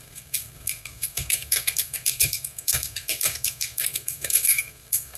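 A lock-picking city rake scrubbing in and out of the keyway of a cheap laminated steel pin-tumbler padlock under a tension wrench: a quick run of light metallic clicks and scrapes, about five a second, as it rattles over the pins.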